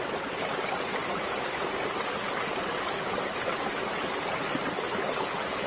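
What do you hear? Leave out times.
Shallow river water flowing and rippling over rocks: a steady rushing, mostly high in pitch with little low rumble.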